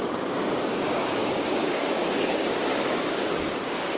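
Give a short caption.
Shallow surf washing over the sand at the waterline: a steady rush of foaming water.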